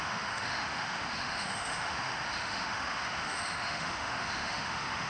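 A steady hiss-like noise, with insects chirping faintly in short, very high-pitched pulses that come in small groups every second or two.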